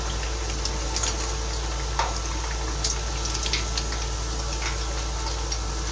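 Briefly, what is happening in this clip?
Hot oil sizzling quietly in a wok as coated bread slices shallow-fry.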